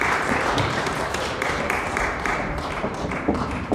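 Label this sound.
audience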